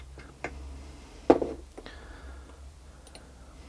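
A few light clicks and knocks from handling plastic model-kit parts and a bottle of plastic cement, the loudest knock about one and a half seconds in.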